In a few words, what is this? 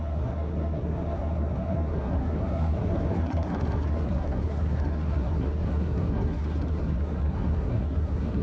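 vehicle engine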